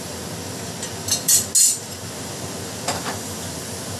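Kitchen utensils clinking against dishes: a quick run of three sharp clinks about one and a half seconds in, and a softer one near three seconds. A steady low hum runs underneath.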